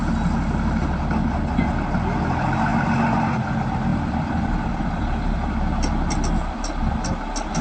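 Engine running steadily with a low hum. From about six seconds in, a run of sharp high clicks comes at about three or four a second.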